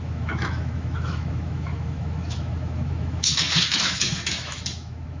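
A Shiba Inu barking in short bursts, with a louder, scratchy flurry about three and a half seconds in as it jumps about. A steady low hum runs underneath.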